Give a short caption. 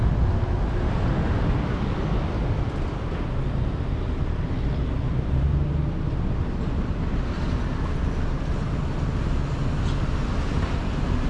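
City street traffic heard from a moving car: a steady low road rumble.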